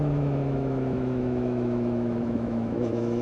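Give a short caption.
2015 Kawasaki Z800 inline-four with an Akrapovic exhaust, under way: its note rises and falls as the rider opens and closes the throttle, with several sudden steps in pitch at gear changes.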